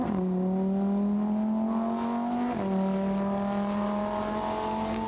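Lamborghini engine accelerating hard as it drives past, loud, its rising note cut by two quick upshifts, about a third of a second in and just under three seconds in.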